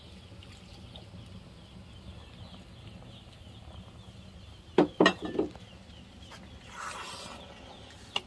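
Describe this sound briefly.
Chickens clucking.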